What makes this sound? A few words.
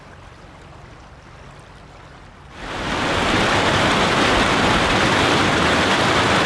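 waterfall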